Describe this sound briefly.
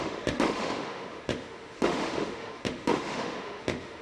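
Pyrotrade 'Diana' firework cake firing a continuous volley of shots.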